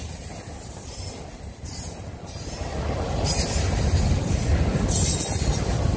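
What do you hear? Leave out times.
Intermodal freight train of double-stack container cars and trailer cars rolling past at close range: a steady rumble and clatter of steel wheels on the rails, with thin high wheel squeals now and then.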